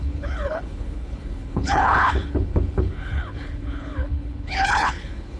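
A young woman screaming and sobbing in distress, with short gasping cries. The loudest, harshest scream comes about two seconds in, and a long wailing cry comes near the end.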